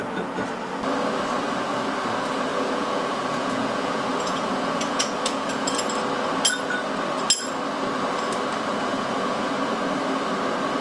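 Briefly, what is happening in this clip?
Metal lathe running with a steady hum, turning down weld built up on a shaft, with a few sharp metallic clinks now and then. It opens with a brief crackle of MIG welding.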